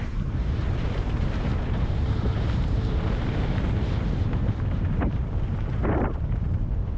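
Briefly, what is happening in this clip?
Wind buffeting a helmet-mounted camera's microphone as a mountain bike descends at speed, over steady tyre rumble.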